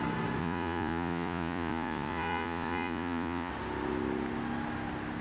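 Road traffic passing through an intersection, with a steady engine hum and two short car horn toots about two and a half seconds in.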